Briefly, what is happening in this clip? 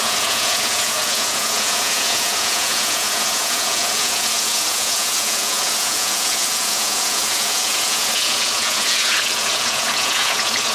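Egg-battered meat patties sizzling in oil on a flat griddle: a loud, steady hiss, with a steady hum underneath.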